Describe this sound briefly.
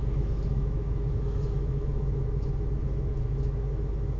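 Heavy semi-trailer truck's diesel engine and road noise as it drives along at steady speed, heard from inside the cab as a low, steady drone.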